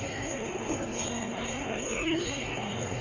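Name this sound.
insect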